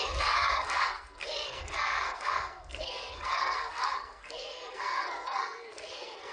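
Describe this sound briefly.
A large group of young children shouting together in unison, in repeated rhythmic bursts like a chant or cheer.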